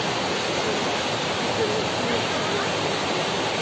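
Steady rushing of a waterfall and the shallow stream running below it.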